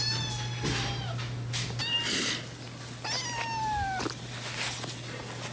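Kitten meowing: three faint, high mews. The first and last are about a second long and slide slightly down in pitch, and a shorter one falls between them.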